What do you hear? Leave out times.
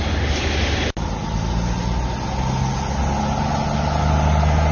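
Heavy diesel truck engine running steadily with a low hum.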